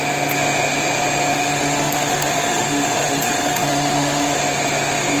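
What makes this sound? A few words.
keyboard switch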